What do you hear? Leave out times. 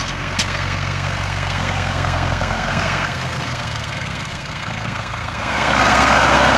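Fendt tractor running steadily as it pulls a PTO-driven rotary hay rake through cut hay.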